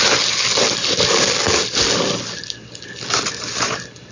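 Packaging crinkling and rustling as it is handled and unwrapped, loudest over the first two seconds or so, then quieter rustles and a few light clicks.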